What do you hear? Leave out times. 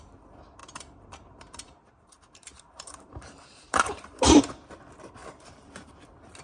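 Small cardboard toy box being handled and its tape seal slit with a craft knife: scattered taps, scrapes and short cutting and rustling sounds.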